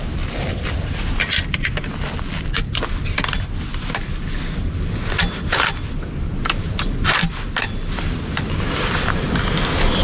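A string of sharp, irregular metallic clicks as cartridges and the box magazine are handled and loaded into a scoped .30-06 rifle.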